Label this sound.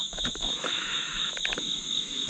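insects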